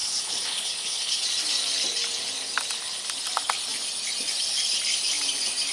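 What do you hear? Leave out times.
Steady outdoor insect chorus: a continuous high-pitched trill over a hiss, with a few faint clicks and short chirps scattered through it.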